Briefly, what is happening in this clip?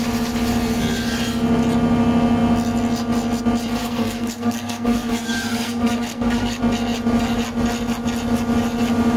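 Woodworking jointer (surface planer) running with a steady motor hum while a wooden cue blank is fed over its spinning cutter head, the blades shaving the wood with an uneven cutting noise.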